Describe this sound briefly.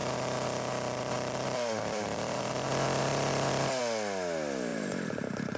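Makita two-stroke petrol chainsaw held at high revs.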